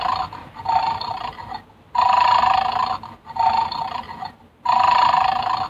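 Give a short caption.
Recorded snoring played through the small speaker of a battery-powered bulldog toy game.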